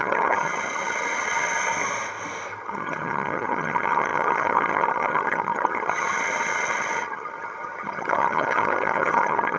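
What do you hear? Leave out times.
Scuba regulator breathing underwater.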